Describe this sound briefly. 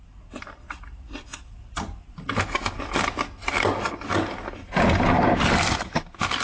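Plastic bags and wrappers crinkling and rustling in irregular bursts as food is handled and unwrapped, with short quiet pauses between.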